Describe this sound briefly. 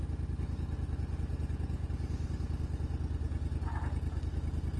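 Honda engine of a portable bandsaw sawmill running steadily, with a few light knocks and clinks here and there.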